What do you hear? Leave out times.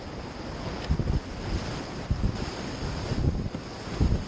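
Whitewater rapids rushing and splashing around a kayak, close on a small camera microphone, with wind rumble on the microphone.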